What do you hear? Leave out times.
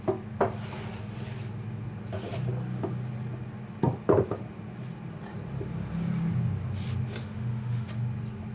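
Clicks and knocks of wood being handled and set against the saw's fence.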